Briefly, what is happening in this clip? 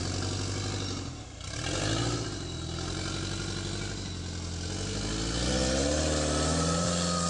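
Turbocharged Subaru 2.2-litre flat-four engine of a rock crawler buggy revving up and down in repeated surges under load as the buggy climbs over boulders.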